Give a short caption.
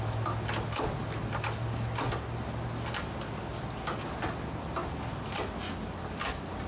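Scattered clicks and light knocks of hands working the chain brake and side cover of a new Coocher 62cc chainsaw, which will not seat because something seems wrong at the chain brake.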